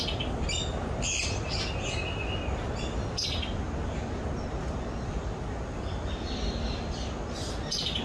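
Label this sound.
bird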